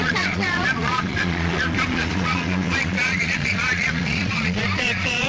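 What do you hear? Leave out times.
Motocross dirt bike engines racing, revving up and down over a steady low drone, loud throughout, with people's voices mixed in.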